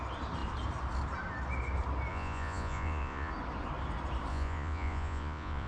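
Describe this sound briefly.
Small birds chirping on and off, short high calls scattered throughout, over a steady low rumble.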